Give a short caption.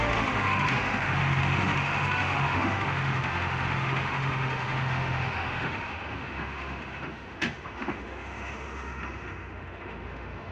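Belarus tractor's diesel engine running loud under load, hauling a trailer of sugarcane, its pitch shifting up and down in steps.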